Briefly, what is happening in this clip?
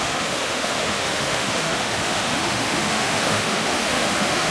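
Small waterfall and its lower cascade pouring steadily over rocks.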